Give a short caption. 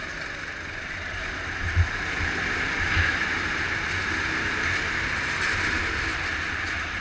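Go-kart engine running at racing speed, heard from on board the kart. Its pitch drifts up and down a little through the corners, with occasional low thuds.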